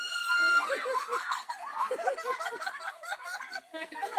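A girl's piercing scream on one steady high pitch, followed by a rapid run of short squealing laughs.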